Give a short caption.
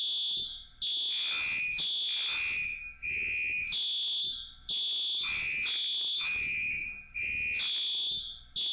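Fire alarm horns sounding the temporal-three evacuation pattern: three loud buzzing blasts.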